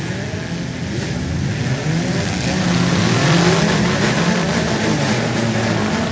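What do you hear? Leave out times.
Several four-cylinder demolition derby cars revving their engines hard and repeatedly, many engine pitches rising and falling over one another.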